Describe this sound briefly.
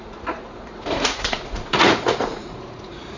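Short household handling noises.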